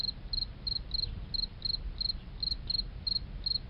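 A cricket chirping steadily, a short high chirp about three times a second.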